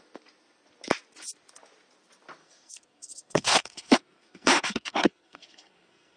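Handling noise of a hand-held phone being carried and set in place: fingers and hard surfaces rubbing, scraping and knocking against it in four short bursts of clicks and scrapes.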